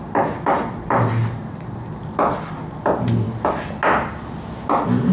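Chalk tapping and scratching on a chalkboard as letters and lines are written: a string of about nine sharp, irregular taps.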